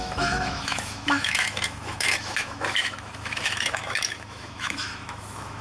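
Hard plastic toy fruit and vegetable pieces clattering and knocking against each other and a plastic basket as they are handled, a string of irregular clicks and clacks.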